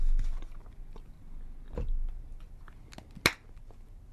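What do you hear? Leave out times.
Close-miked chewing of a mouthful of bacon and cheese, with wet crackles and low mouth noise. Later come a few sharp plastic clicks as a ketchup squeeze bottle is handled.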